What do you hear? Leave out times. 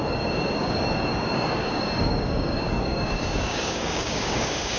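Jet aircraft engine noise.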